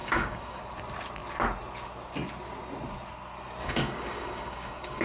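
Wooden spoon stirring sliced mushrooms into a creamy sauce in a pan, with about five sharp knocks of the spoon against the pan at uneven intervals and soft squishing in between.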